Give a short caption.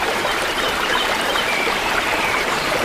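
Steady rushing of running water, like a stream, with short high bird chirps in scattered bursts over it.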